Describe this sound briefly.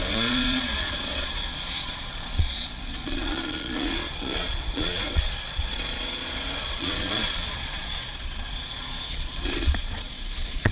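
KTM 250 XC TPI single-cylinder two-stroke dirt bike engine revving up and down over and over under race throttle, with sharp knocks scattered through it.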